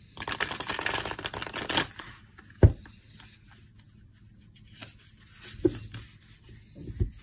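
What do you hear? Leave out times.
A deck of stiff, sturdy-cardstock oracle cards being shuffled by hand.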